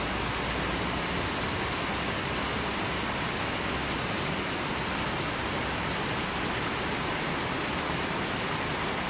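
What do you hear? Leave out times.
Shallow river rushing over and around boulders: a steady, even rush of water.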